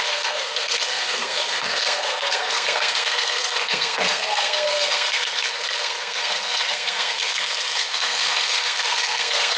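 Small wooden shed burning: the fire crackles and hisses steadily, with one loud sharp crack about halfway through.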